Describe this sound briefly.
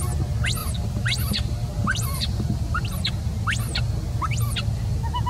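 Runs of short, repeated hoot-like animal calls that come and go.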